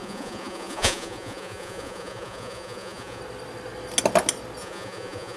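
Handling noise: one sharp knock about half a second in, then a quick run of three or four clicks a little past three and a half seconds in, over a steady faint hum.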